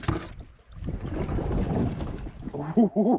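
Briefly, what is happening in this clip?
Canoe paddling.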